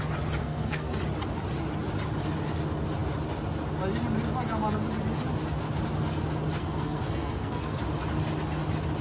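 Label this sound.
concrete mixer truck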